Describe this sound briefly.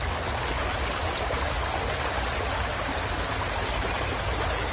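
Shallow brook running steadily, its water rippling over the streambed in an even, unbroken rush.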